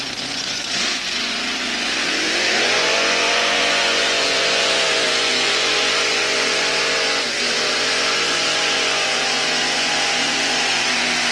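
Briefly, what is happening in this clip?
Pulling tractor's engine running hard.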